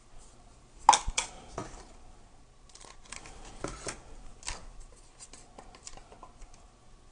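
A wooden craft stick scraping and knocking against the inside of a plastic party cup as thick acrylic paint is scraped out, with plastic cups handled on the table. Sharp, short scrapes and clicks come in clusters, the loudest about half a second in.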